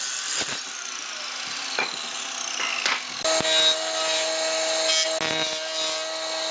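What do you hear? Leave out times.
Woodworking power machinery.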